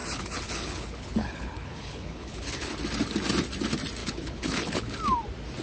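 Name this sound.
tin foil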